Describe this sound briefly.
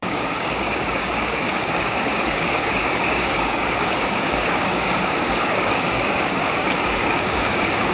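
Shallow rocky stream rushing steadily over stones.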